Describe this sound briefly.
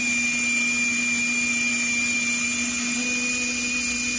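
Cordless drill running steadily with a buffing wheel in its chuck, polishing a small brass oil can held against the spinning wheel; a steady motor whine.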